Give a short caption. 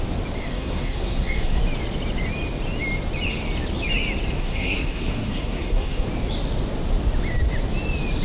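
Forest birdsong: several small birds chirping and trilling, including a quick rattling trill, over a steady low rumble of background noise.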